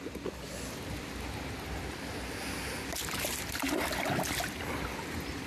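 Shallow river water running steadily, with a dog splashing through it in a few quick bursts about three to four seconds in as it jumps up.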